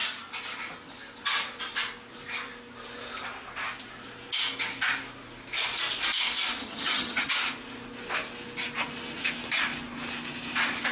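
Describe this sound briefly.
Irregular knocks, clicks and rustles of a handheld camera being moved about, over a steady low hum.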